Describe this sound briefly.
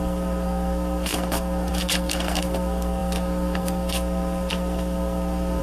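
Steady electrical mains hum.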